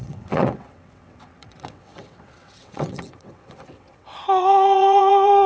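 Two light knocks, then a loud, steady hum at one pitch that starts abruptly about four seconds in.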